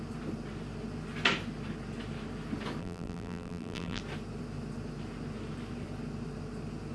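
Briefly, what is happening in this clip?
Steady low hum of room ambience, with a few scattered small knocks and clicks.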